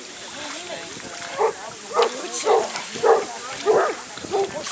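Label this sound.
dog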